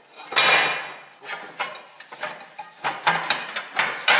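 Steel pipes and square steel tubing clanking against each other and the workbench as they are fitted together by hand: a string of metallic knocks and clatters, the loudest about half a second in and another cluster in the last second and a half.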